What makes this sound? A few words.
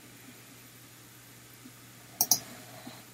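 computer click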